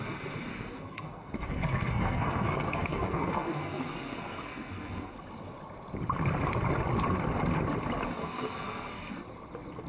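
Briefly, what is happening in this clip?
Scuba diver breathing through a regulator underwater.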